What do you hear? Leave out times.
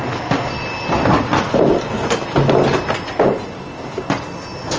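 An SWF TF600VK automatic tray former running, set to erect and hot-melt glue cardboard trays at fifteen a minute. Its forming cycle gives repeated clanks and knocks over a steady machine hum.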